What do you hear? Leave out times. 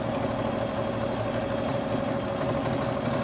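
Juki HZL-F600 domestic sewing machine running steadily, stitching during free-motion quilting as the quilt is moved by hand under the needle.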